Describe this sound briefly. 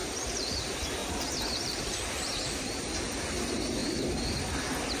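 Outdoor background noise with many short, high bird chirps scattered throughout.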